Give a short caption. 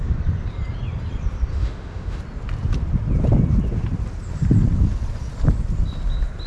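Footsteps crunching on a gravel path as someone walks, with a low, uneven rumble of wind on the microphone.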